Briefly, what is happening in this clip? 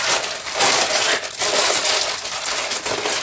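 A clear plastic bag crinkling in the hands as it is rolled up tight around a bundle of grape leaves, in faint, irregular crackles.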